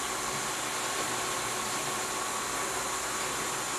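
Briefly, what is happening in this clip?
Aquarium filter running: a steady hiss with a faint, even hum.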